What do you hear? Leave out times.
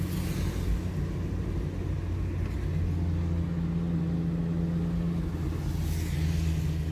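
Car engine and road noise heard from inside the moving car on a rain-wet street, a steady low hum whose pitch rises several times as the car speeds up.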